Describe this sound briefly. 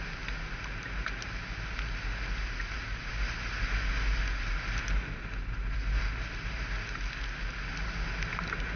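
A Honda motorcycle being ridden in the rain, heard from a camera mounted on the rider: wind buffets the microphone with a low rumble and road noise.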